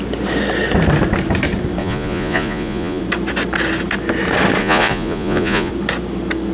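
Scattered clicks, knocks and rustling from the camera being handled. A low thud comes about a second in, and the loudest thing is a sharp click about five seconds in. Under it all runs a steady low hum.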